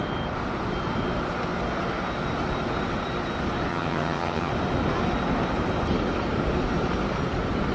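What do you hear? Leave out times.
Road-paving machinery running steadily.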